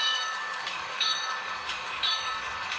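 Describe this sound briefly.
Sound-equipped model diesel switcher locomotive.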